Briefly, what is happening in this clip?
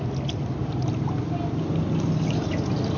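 Water pouring and trickling, with a few light clicks over it.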